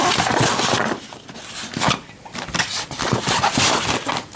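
Scraping and rattling of a cleaning rod worked in an airsoft AK-47 to unjam it, loudest in the first second. Scattered clicks and knocks of the gun being handled follow.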